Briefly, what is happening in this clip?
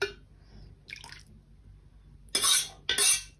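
Cold syrup ladled and poured from a stainless steel pot onto a hot cake in a glass baking dish.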